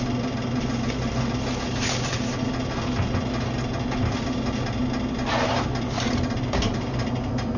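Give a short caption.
A steady low hum runs under light kitchen handling.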